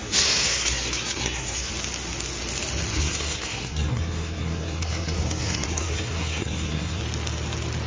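Beef chunks sizzling on a hot volcanic stone, an even hiss loudest for the first few seconds, with a steady low hum underneath.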